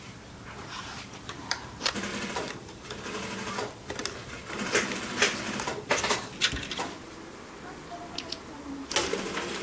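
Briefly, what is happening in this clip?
JUKI industrial lockstitch sewing machine stitching fabric in runs.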